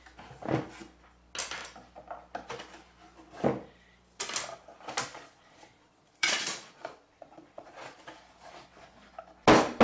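Thin wooden spacer strips being worked loose from between pine boards and tossed onto a wooden workbench, clattering. About eight or nine separate knocks and rattles, the loudest just before the end.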